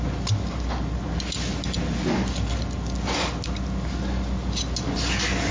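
A metal spoon breaking apart grilled hairtail on a plate: a few sharp clicks and two or three short soft scrapes, spread over the few seconds.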